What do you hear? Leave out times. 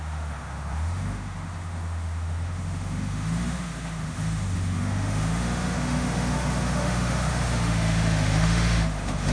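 1965 Jeep CJ-5's F-134 four-cylinder engine, fitted with a header and a reground cam, running and revving as the Jeep drives, its pitch rising and falling with the throttle.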